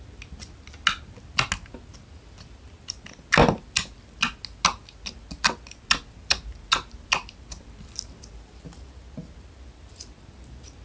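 Clear pink slime being squeezed and pressed by hand, giving sharp clicking pops from trapped air. The pops come about two or three a second and are loudest about three and a half seconds in. They die away a little before the middle.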